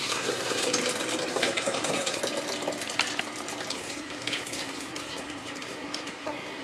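Hot cooked lentils (daal) with tomatoes poured from a pot into a plastic blender jug. The thick liquid splashes into the jug with many small wet clicks, slowly getting quieter as the jug fills.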